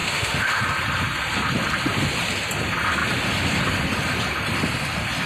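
Strong wind rushing and buffeting the microphone over choppy open sea, with waves and water splashing alongside the boat.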